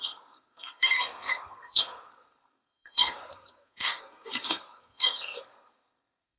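A metal fork clinking and scraping on a plate, with close mouth sounds of eating noodles, in about five short bursts.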